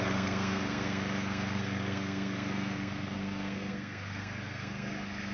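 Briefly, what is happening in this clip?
Walk-behind lawn mower engine running steadily while cutting grass.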